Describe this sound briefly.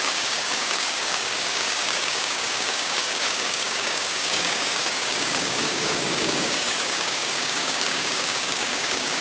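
Steady rain falling on the porch and yard, a dense even hiss of drops.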